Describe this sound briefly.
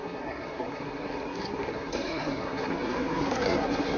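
A CFR Class 060-DA (LDE2100) diesel-electric locomotive with a Sulzer diesel engine, running light.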